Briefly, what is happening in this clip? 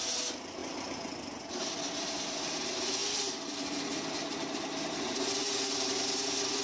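Farm tractor's diesel engine running while it works a hydraulic log-loading crane and grapple, its engine speed rising and falling a few times as the hydraulics take load.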